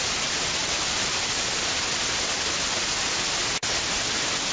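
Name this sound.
static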